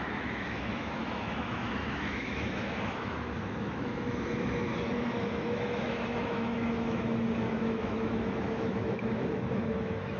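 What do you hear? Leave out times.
Loud, steady road traffic noise with several vehicles passing by one after another.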